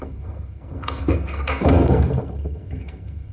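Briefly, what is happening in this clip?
A cat's paws knocking and scraping on a large plastic water bottle.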